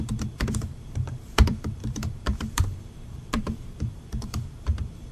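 Typing on a computer keyboard: faint, irregular keystrokes, a few per second.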